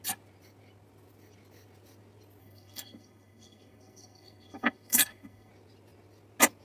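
A few sharp clicks and taps of steel marking tools, a steel rule and square and a pencil, being handled and set down on a bandsaw's metal table, the loudest near the end, over a faint steady hum.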